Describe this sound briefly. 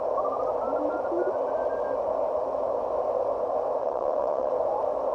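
MFJ Cub (MFJ-9340) 40 m CW receiver's speaker output as the tuning knob sweeps the band: a steady narrow band of receiver hiss, with many Morse code signals sliding up in pitch as the tuning passes over them and a few holding a steady tone for a moment.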